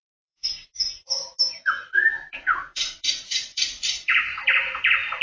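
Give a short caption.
A small bird chirping.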